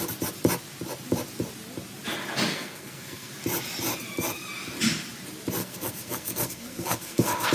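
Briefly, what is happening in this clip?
Sharpie marker tip scratching across paper in many short, quick, irregular strokes as it inks lines and colours in; faint.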